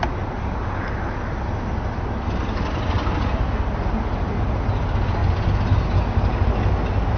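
Diesel locomotives, a Class 73 and a Class 33, working a train, their engines a low rumble that slowly builds in loudness. A single short click just under half a second in.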